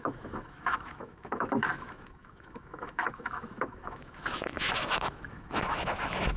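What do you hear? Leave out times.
Nylon fishing net hauled in by hand over a wooden boat's gunwale: irregular scraping and knocking of net and hands on the wooden rail.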